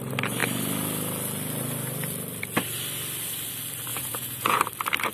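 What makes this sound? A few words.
vehicle engine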